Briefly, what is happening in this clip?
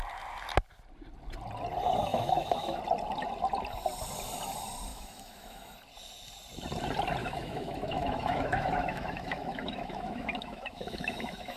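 Scuba breathing recorded underwater: a diver's exhaled bubbles rush and gurgle out of the regulator in four long surges, with quieter inhales between.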